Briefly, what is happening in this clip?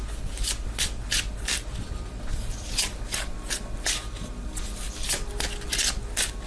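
A tarot deck being shuffled by hand.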